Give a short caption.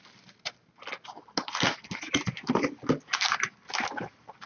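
A cardboard trading-card hobby box, 2012 Topps Platinum Football, is opened by hand, and its wrapped packs are pulled out and stacked. The sound is irregular crinkling, rustling and scraping of cardboard and pack wrappers.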